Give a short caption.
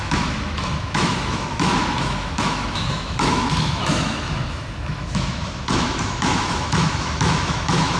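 A squash ball hit over and over in an enclosed squash court.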